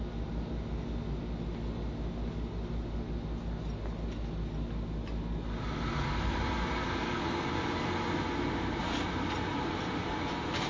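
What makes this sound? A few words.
sandblaster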